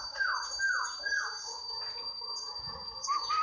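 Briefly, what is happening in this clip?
Caged birds calling in a dove aviary.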